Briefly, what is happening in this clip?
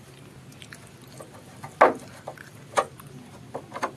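Irregular light clicks and taps of hand-tool work on a plywood gate while its screws are being undone.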